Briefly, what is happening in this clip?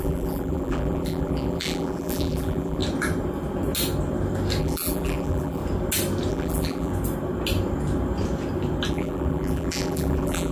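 Close-up wet mouth sounds of ripe mango being eaten off the peel: scattered smacks and sucking clicks.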